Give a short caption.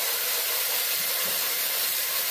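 Electric angle grinder running steadily with a thin cut-off disc, cutting through red PVC pipe: a continuous high, hissing grind.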